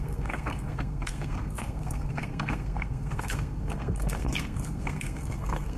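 Two people chewing and biting into fried birria tacos, the tortillas crisped in the stew's consommé: scattered soft crunches and wet mouth clicks.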